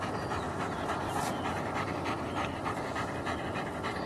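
German Shepherd dog panting steadily while gripping a stick in its mouth, worn out by exertion in heat over 40 °C.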